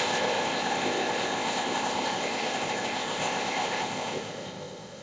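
Liquid-fuel pressure burner of an NVA Kleinküche KK 15/72 field kitchen running with a loud, steady rushing noise, then turned down about four seconds in so the noise fades away to a faint hiss.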